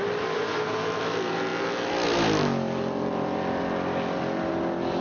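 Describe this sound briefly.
Two street-class drag cars launching off the line at full throttle, their engine note climbing steadily in pitch.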